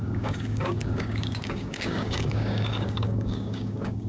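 Irregular small clicks and rattles of a spinning reel being handled and cranked close to the camera, over a low steady hum.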